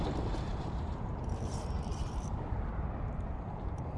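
A hooked trout splashing at the water's surface close to shore, with a brief burst of splashing about one and a half seconds in, over a steady low rumble.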